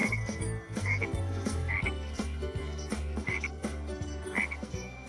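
Frogs croaking, short calls coming about once a second over steady low background tones.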